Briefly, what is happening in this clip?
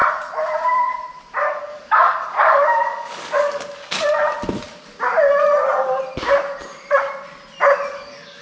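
Boar-hunting dogs barking and baying, a run of about twenty calls at uneven spacing, several drawn out into longer bays: the dogs giving voice as they run a wild boar's trail.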